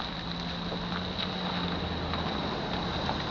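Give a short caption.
Bass boat's outboard motor running at a steady pitch, with wind on the microphone.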